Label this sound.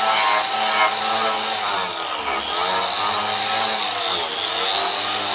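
angle grinder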